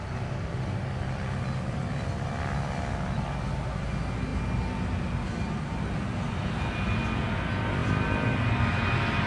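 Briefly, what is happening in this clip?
Twin-engine jet airliner at take-off power on its take-off roll, a low rumble of jet engines growing steadily louder as it approaches and lifts off.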